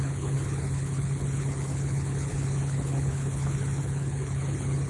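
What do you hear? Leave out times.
Towing boat's engine running steadily at wake-surfing speed, a constant low drone that does not change in pitch, with the wake's churning water rushing underneath.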